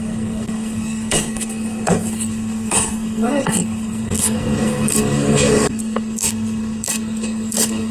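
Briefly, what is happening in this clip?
Kitchen knife chopping shallots, garlic and red chillies on a wooden chopping board: single sharp knocks of the blade on the board at irregular intervals.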